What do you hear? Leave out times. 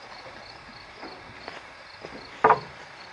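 Paintbrush strokes spreading wood stain across a hardwood workbench top.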